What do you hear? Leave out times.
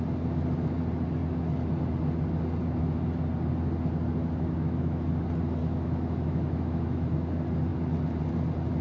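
Steady drone of a jet airliner in flight, heard inside the cabin: a low hum with a few steady tones underneath, unchanging throughout.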